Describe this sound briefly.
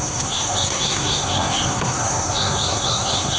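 Steady, faint high-pitched insect drone outdoors, with two short runs of rapid chirps, and a few faint clicks.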